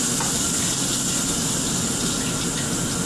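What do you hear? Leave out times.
Steady rushing noise of a restaurant wok range under its extraction hood, with water running.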